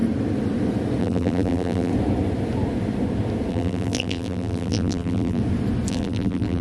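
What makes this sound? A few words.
wind noise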